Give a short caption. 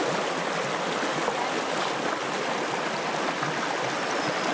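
Shallow, rocky river flowing steadily over stones, a constant, fairly loud rush of running water.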